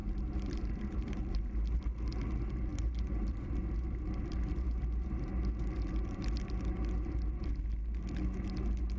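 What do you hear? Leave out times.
Wind buffeting the microphone and tyre roar from a mountain bike running fast down a paved road, with a steady low hum and many small rattles and ticks throughout.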